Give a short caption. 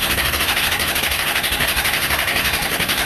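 Scattered metal clinks and knocks as a stainless steel blade is set in a press die.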